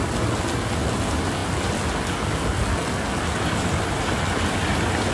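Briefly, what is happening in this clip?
Steady rain on a wet street, mixed with the hiss of motorbike and car tyres on the wet road.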